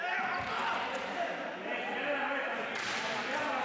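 Several young people's voices talking and calling out together, echoing in a large sports hall, with a dull knock just over half a second in and a sharp crack about three seconds in.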